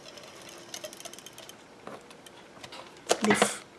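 Hands pressing and sliding a strip of patterned paper onto a cardstock card base: faint paper rustles and light taps, then one louder brief rub of paper near the end.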